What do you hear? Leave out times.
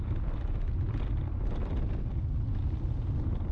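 Wind buffeting the microphone of a handlebar-mounted camera on a moving mountain bike: a loud, steady low rumble, with scattered knocks and rattles from the bike over rough ground.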